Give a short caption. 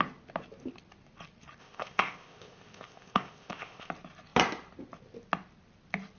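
Spatula and spoon knocking and scraping against a Pyrex glass mixing bowl while batter is stirred: irregular clicks and taps, a few of them leaving a brief ring from the glass.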